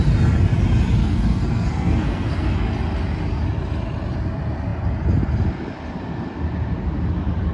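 CSX double-stack intermodal container train rolling along the track, a steady low rumble of its wheels and cars on the rails that slowly fades as the end of the train moves away.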